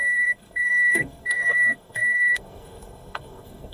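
A car's in-cabin reverse-gear warning buzzer beeping four times, evenly spaced, on one steady high pitch, as the car backs out, over the low hum of the running car.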